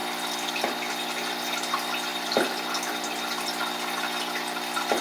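Water sounds at a small fish tub: a steady hum with a faint trickle of water, and three small splashes at the surface, about a second in, midway and near the end.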